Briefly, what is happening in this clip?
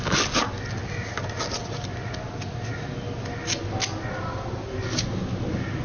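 Rusty steel blade of a pair of sewing snips being scrubbed with a small abrasive stick to strip the rust.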